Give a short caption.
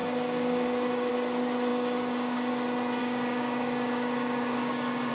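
Hydraulic coir pith block press running with a steady pitched hum.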